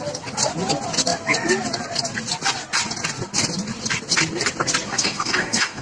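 Footsteps of several people walking in flip-flops on a wet dirt path: an irregular run of sharp slaps, a few a second, with one louder slap about three seconds in.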